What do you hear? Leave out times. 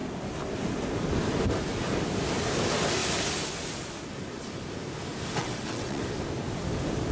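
Sea surf breaking over a rocky shoreline and washing back across the rock shelf, in a continuous rushing hiss.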